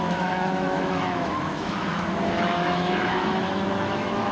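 Engines of several rokkiralli race cars, old saloon cars, revving hard together at different pitches as they race around the track.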